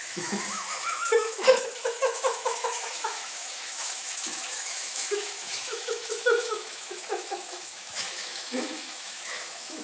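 Shower water running with a steady hiss in a small tiled cubicle, while a ferret makes runs of quick clucking chuckles (dooking) in short bursts.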